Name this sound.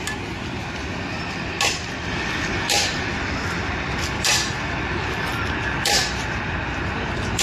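knocks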